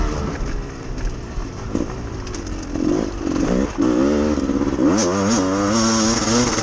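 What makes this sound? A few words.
motorcycle engine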